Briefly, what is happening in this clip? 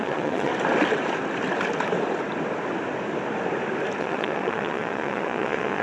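Rushing, churning water of a wild-river water slide channel, close to a camera riding at the water surface.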